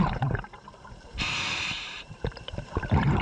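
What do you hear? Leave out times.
Scuba diver breathing through a regulator underwater.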